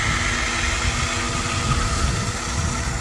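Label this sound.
motor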